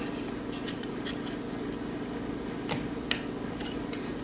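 A few light clicks and taps as a battery and its clip leads are handled and fitted into a plastic battery holder, over a steady low hum.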